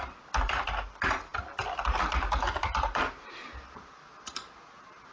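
Typing on a computer keyboard: a quick run of keystrokes lasting about three seconds, then a pause with a couple of faint clicks near the end.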